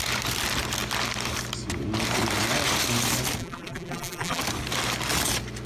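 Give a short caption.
Crumpled brown packing paper rustling and crinkling in bursts as hands dig through a shipping box.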